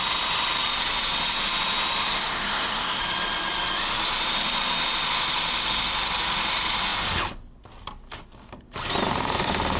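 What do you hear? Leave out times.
Power drill with a large bit boring a hole through the plastic wall of an Otterbox case.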